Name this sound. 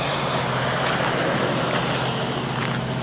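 car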